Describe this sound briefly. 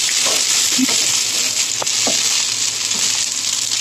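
Fried rice sizzling in a nonstick wok as it is stirred and tossed with a wooden spatula, with a steady sizzle and scattered scrapes and knocks of the spatula against the pan.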